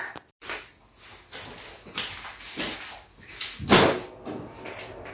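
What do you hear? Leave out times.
A casement window being unlatched and swung open: a few light clicks and knocks.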